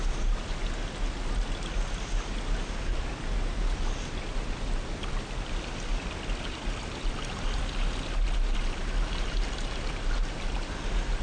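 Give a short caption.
Small shallow creek trickling, an even watery hiss under a steady low rumble, with a few faint clicks.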